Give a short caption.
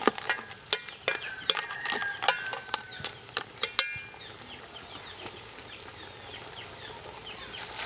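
Wooden spoon stirring crabs and river prawns in an aluminium pot.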